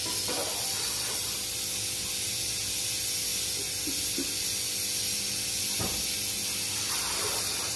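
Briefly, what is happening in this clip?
Steady hiss of a large aluminium pot of meat broth and rice cooking on the stove, with a few light metal clinks of a ladle against the pot.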